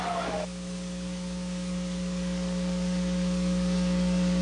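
A steady hum made of several fixed tones, the lowest and strongest deep in pitch, sets in about half a second in and slowly grows louder.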